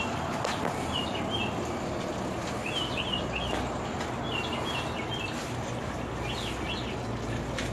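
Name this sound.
bird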